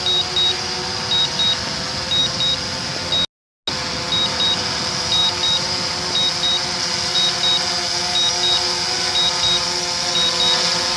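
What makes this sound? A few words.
drone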